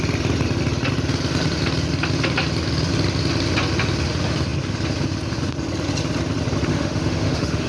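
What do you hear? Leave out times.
Tracked excavator's diesel engine running loud and steady while the machine works its boom and bucket.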